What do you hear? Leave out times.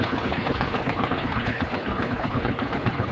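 Vintage tractor engines running with a rapid, steady knocking beat.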